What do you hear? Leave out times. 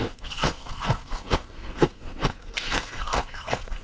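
Teeth biting and crunching refrozen foam ice: a dense run of crisp crackles and scrapes.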